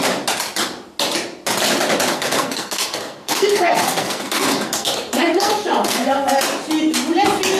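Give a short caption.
Wooden drumsticks tapping in a fast, uneven run of sharp strikes on the tablets of folding chairs, played by a group together.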